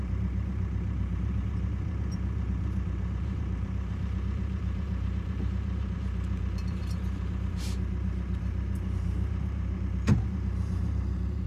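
An engine idling steadily, a low even hum, with a single sharp knock about ten seconds in.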